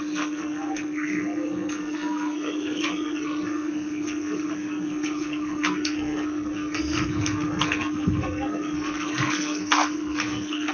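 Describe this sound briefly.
Irregular clicks and knocks of a white plastic kitchen rack as its frames and basket trays are handled and fitted together, over a steady low hum.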